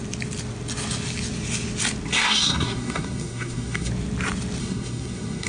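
Plastic piping bags being handled. A short crinkling rustle about two seconds in stands out among faint light clicks and taps.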